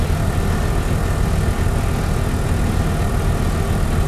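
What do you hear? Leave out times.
Airford 12 V portable tyre compressor running steadily with a fast, even pulsing, pumping air into a car tyre through its hose.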